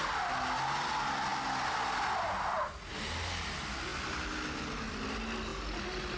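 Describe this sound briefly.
A car doing a burnout: tyres squealing over a high-revving engine, the squeal wavering in pitch.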